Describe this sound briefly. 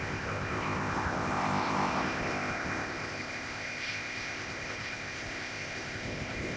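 Street traffic.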